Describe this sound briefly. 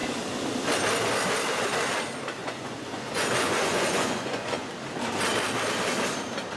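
Double-stack container freight train passing close by, its steel wheels rolling and clattering over the rail.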